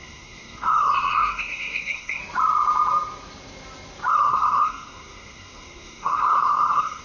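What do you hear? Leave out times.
Zebra dove (perkutut) singing: a run of short, trilled coos at a steady pitch, one after another.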